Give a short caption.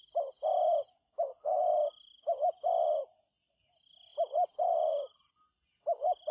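Spotted dove cooing over and over in short phrases of a few low notes, with brief pauses between phrases. A thin, high chirp repeats faintly alongside.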